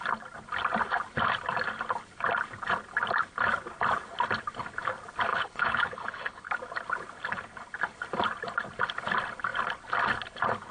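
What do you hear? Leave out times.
Paddling a plastic sit-on-top kayak through choppy sea: a double-bladed paddle dipping on alternate sides while small waves splash and slap against the hull in a dense, irregular run of splashes.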